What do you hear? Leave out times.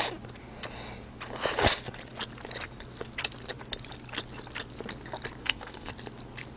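Close-miked slurping of udon noodles: four noisy slurps.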